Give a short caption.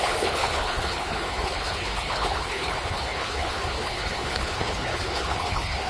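Shallow gravel creek running steadily over stones.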